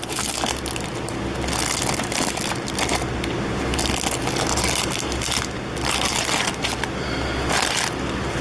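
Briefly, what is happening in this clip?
Clear plastic cellophane wrapper crinkling and crackling in the hands as a stack of trading cards is worked out of it, in irregular sharp crackles over a steady low hum.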